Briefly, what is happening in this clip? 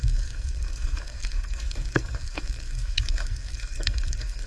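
Underwater reef sound: a constant dense crackle of fine clicks, the crackle of snapping shrimp, over a steady low rumble of water against the camera housing.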